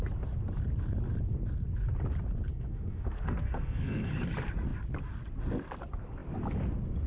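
Wind buffeting the microphone in a strong low rumble, with the rapid small clicks of a spinning reel being cranked as a hooked fish pulls hard on the line.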